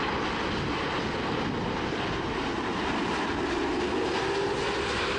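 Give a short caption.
Boeing 787-9 jet engines on landing approach, passing close by.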